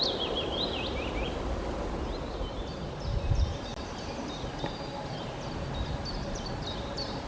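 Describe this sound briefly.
Wild songbirds singing outdoors: repeated high chirping phrases, several of them quick descending trills, over a faint steady background hum. A few brief low rumbles break in.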